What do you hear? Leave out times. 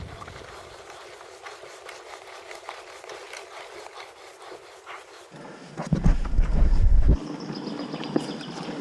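Mountain bike riding down a rough dirt forest trail, heard from the bike: tyres rolling over dirt and the bike rattling and knocking over bumps.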